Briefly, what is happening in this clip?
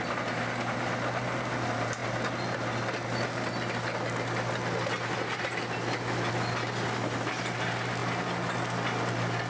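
Diesel engines of track-maintenance machinery running steadily, with a dense mechanical clatter over a low engine hum.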